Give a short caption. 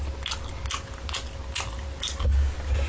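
A person chewing a mouthful of pizza close to the microphone.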